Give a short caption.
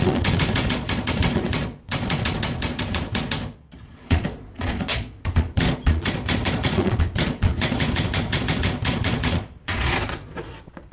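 Olympia SM3 manual portable typewriter being typed on: rapid runs of sharp keystrokes with the typebars striking the platen, broken by short pauses.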